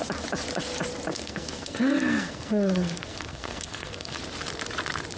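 Laughter trailing off, then a sigh, over irregular crinkling and rustling from wet tent fabric being handled and shaken out to dry.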